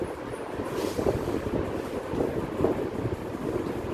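Steady low rumbling noise, like moving air buffeting the microphone.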